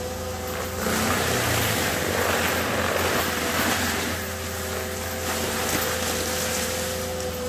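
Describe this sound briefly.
ASV RT-120 compact track loader running a Fecon Bullhog forestry mulcher: the diesel engine and spinning mulcher drum drone steadily. Several times the sound swells into a rougher grinding as the drum chews into brush and vines.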